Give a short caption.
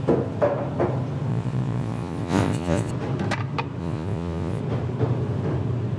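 Metal ladles clinking against stainless steel pans and ceramic ramen bowls as sauce and oil are ladled out.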